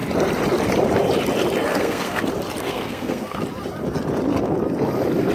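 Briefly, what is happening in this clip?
Wind buffeting the microphone over water sloshing and lapping in the shallows; the noise rises and falls but stays steady overall, and no engine is running.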